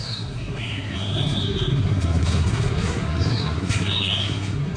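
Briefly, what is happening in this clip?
Caged Oriental magpie-robin calling.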